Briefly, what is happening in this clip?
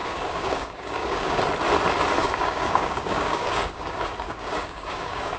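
Subway sandwich wrapper paper rustling and crinkling as it is handled and folded up by hand.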